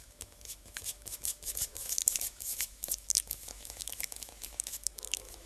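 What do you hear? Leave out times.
Long fingernails tapping on a hard floor in quick, irregular clicks, mixed with close wet mouth sounds.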